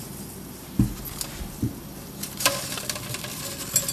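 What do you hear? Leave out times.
Stainless steel sink being bumped and scraped: two low thumps.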